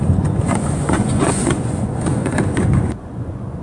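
Cardboard boxes being handled: scattered light taps, scrapes and clicks of cardboard over a low rumble, cutting off abruptly about three seconds in.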